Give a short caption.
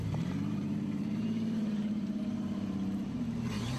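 Rock buggy's engine revving up and down again and again as it crawls and bounces up a boulder climb, the pitch swinging with each throttle blip.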